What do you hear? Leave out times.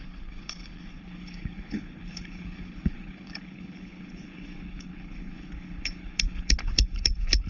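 A claw hammer tapping a metal prying tool wedged into a clump of oysters, working individual oysters loose from the clump.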